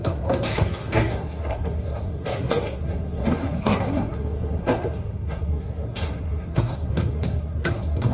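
Steel ladle clanking and scraping against a stainless steel wok as stir-fry is tossed, in quick, irregular knocks over a steady low hum.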